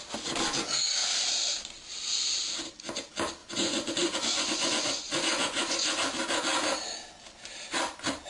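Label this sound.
coping saw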